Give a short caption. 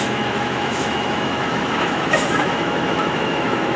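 Semi-truck tractor's diesel engine running steadily as it manoeuvres at low speed.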